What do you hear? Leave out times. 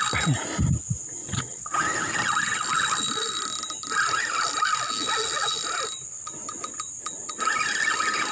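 Spinning reel being cranked to bring in a hooked fish, its gears ratcheting with a rapid clicking. The winding stops briefly a few times.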